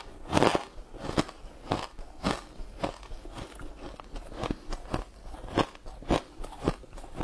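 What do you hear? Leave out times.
A person biting into and chewing a flaky white snack close to a lapel microphone.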